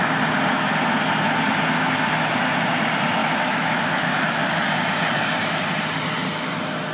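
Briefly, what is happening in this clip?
John Deere S680 combine with a 635FD flex draper header running under load while direct-harvesting pinto beans: a steady drone of engine and threshing machinery with a thin steady whine.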